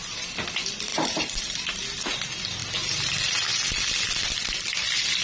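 Chopped red onions sizzling in hot oil in a nonstick pan as they are sautéed, with scattered clicks and scrapes of a wooden spatula stirring them. The sizzle grows a little louder in the second half.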